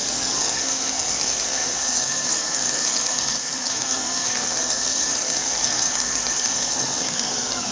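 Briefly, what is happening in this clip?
Daewoo Puma 400 CNC lathe spindle, with a steel disc in its chuck, spinning in high gear.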